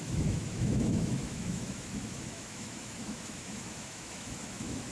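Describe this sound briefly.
Steady rain with a long roll of thunder.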